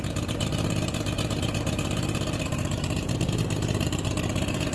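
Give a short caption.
2001 Mercury 50 hp two-stroke outboard running steadily with its lower unit in a water test tank.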